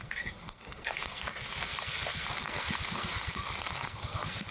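Onions and spices frying in hot oil in a metal kadai. The sizzle swells about a second in as a wet cumin-and-coriander paste is stirred in. A metal spatula scrapes and clicks against the pan.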